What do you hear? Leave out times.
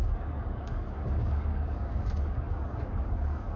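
Interior driving noise of a 2024 Toyota Grand Highlander on the move: a steady low road and tyre rumble with a light haze of wind, and a few faint ticks scattered through.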